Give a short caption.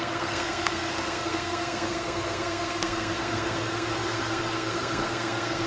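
Four high-speed Delta AFB1212SH 120 mm fans on a homemade water-cooling radiator running flat out: a steady rush of air with a steady hum of several tones.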